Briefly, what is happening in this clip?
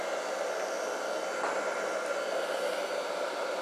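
Hand-held hair dryer running steadily on its hot setting: an even rushing blow of air with a faint motor whine.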